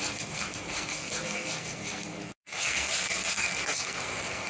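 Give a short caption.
Soy-sauce mixture bubbling and sizzling in a carbon-steel wok while a metal ladle stirs and scrapes through it, with dense small crackles throughout and a couple of sharp clicks of the ladle on the wok.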